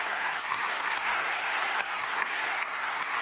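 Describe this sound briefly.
Audience applause.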